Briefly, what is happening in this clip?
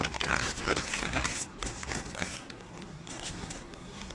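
Harley-Davidson Sportster Seventy-Two's 1200 cc air-cooled V-twin running at low speed through its loud pipes.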